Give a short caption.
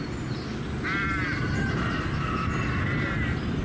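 Large birds giving short series of harsh, repeated calls, with small songbirds chirping between them, over a low steady rumble.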